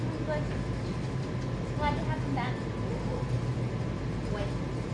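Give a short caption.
A steady low hum fills the room throughout.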